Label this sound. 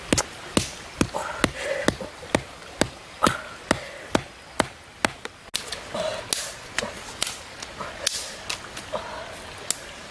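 chopping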